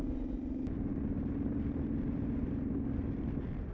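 Motorcycle engine running steadily as the bike rides along, with heavy wind rumble on the microphone. The engine note drops slightly about a second in and fades out near the end, leaving mostly wind.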